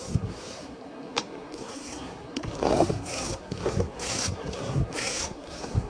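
Small Japanese hand plane (kanna) shaving a thin hinoki strip: about four quick shaving strokes in the second half, with light knocks of the wooden plane body between them.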